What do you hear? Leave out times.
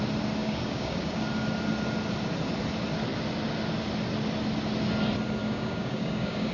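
Cummins ISL9 diesel engine of a Freightliner 108SD bucket truck running steadily, with a thin higher whine that comes and goes.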